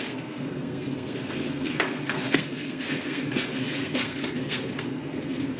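Steady low hum of a running air conditioner, with a few light knocks and clatters as an air filter is handled and set down, the sharpest right at the start.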